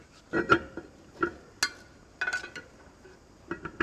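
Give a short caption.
Irregular metallic clinks and knocks, with short rings, as a heavy tractor front hub is shifted and levered against its axle housing with a metal bar to line up its bolt holes.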